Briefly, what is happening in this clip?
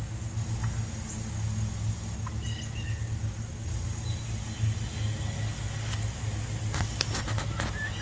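Wild turkeys giving a few short, soft calls now and then over a steady low rumble.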